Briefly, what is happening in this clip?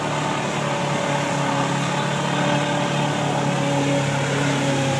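Pickup truck engine running at steady revs as the truck churns through deep mud and water, over a wash of spray noise.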